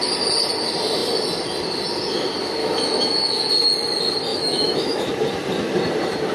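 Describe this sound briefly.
Indian Railways express passenger coaches rolling past on the adjacent track: a steady rumble and rattle of wheels on the rails.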